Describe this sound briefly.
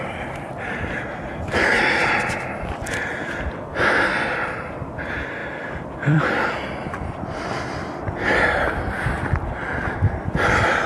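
A person breathing hard close to the microphone while walking.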